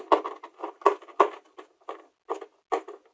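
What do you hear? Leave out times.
A hand screwdriver turns a screw through a round wooden pad on a compact router's base. It makes a scratchy run of scraping first.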